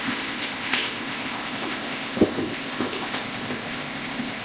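Meat sizzling on a tabletop Korean barbecue grill: a steady hiss with a few short crackles, the loudest about two and a half seconds in.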